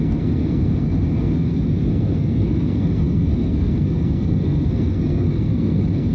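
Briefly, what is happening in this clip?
Steady drone of jet engines and rushing air heard inside the cabin of an Airbus A320-family airliner in its climb after takeoff. The sound is deep and even, with a faint steady whine above it.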